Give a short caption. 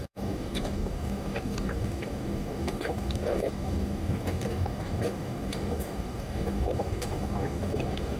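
Close-miked eating: wooden chopsticks clicking against a plate of spicy braised fish.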